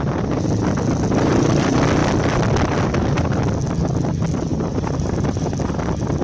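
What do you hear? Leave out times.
Honda CRF250 Rally's single-cylinder four-stroke engine running under way, heard from a phone mounted on the bike, with wind buffeting the microphone throughout.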